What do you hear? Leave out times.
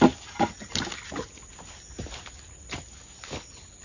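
A steady high-pitched chorus of forest insects, with scattered knocks and taps.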